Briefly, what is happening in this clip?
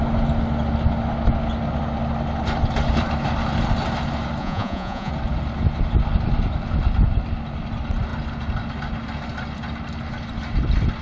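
John Deere 6930 tractor's six-cylinder diesel engine running at a steady speed as it pulls a rotary hay rake past and away.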